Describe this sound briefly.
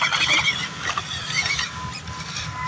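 Small-scale RC crawlers, an MN99S and a WPL C24, driving over dirt: their small electric motors and gearboxes whine and chatter, the pitch rising and falling with the throttle.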